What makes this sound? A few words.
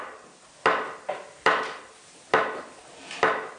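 wooden sticks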